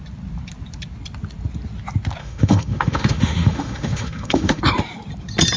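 Horse's hooves striking a sand arena, a run of knocks that grows louder from about two seconds in as it comes at a jump. Near the end come the loudest knocks and thuds as the horse stops short at the fence, the poles come down and the rider falls.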